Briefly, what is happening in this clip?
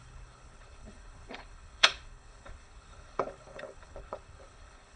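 Learning Curve wooden Thomas and Percy toy engines clicking and knocking against each other and the tabletop as they are handled, picked up and set down. A scatter of sharp taps.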